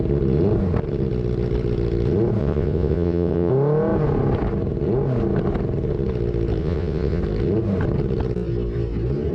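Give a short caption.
Benelli TNT 600i's inline-four engine through an IXIL aftermarket exhaust with the dB killer removed, idling steadily.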